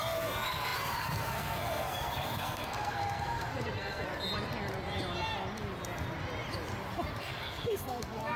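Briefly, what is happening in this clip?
Indoor volleyball court sounds in a large hall: ball hits and shoe squeaks during a rally, over a steady background of spectators' and players' voices.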